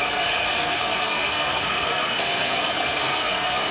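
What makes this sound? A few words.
CNC router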